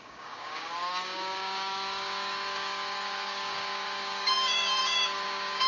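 Brushless RC car ESC powered up with its set button held: a steady electrical hum comes up and settles about a second in, then a short tune of stepped high beeps plays through the motor, with one more brief beep near the end, the signal that the speed controller has entered programming mode.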